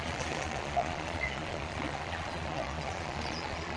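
Steady, faint outdoor ambience of a slow-flowing creek: a low, even water noise with a small tap about a second in.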